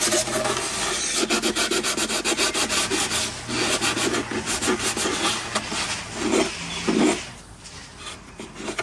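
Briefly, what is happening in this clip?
Bare wooden viola body being hand-sanded.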